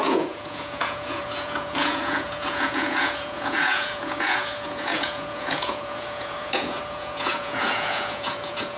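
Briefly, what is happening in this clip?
Hand scraping and rubbing on a mold and its molded fuselage part, in short irregular strokes.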